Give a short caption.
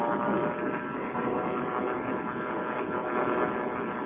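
Vittorazi Moster two-stroke paramotor engine running steadily in flight.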